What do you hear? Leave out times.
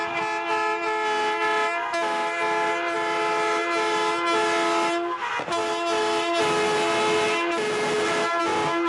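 Vehicle horns from a procession of fire engines and school buses, held in long, overlapping blasts that form a steady chord with hardly a break.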